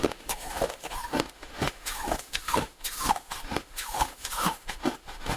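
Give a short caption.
A person biting and chewing hard, clear ice cubes, close-miked: a dense, continuous run of sharp crunches and cracks.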